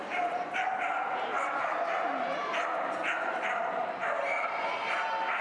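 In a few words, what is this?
dog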